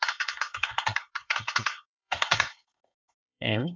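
Computer keyboard typing in quick bursts of keystrokes for about two and a half seconds, then stopping.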